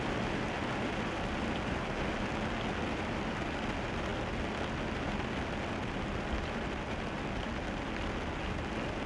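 Steady hiss of a car driving on a wet road in the rain, heard from inside the cabin: tyres on wet asphalt with rain noise.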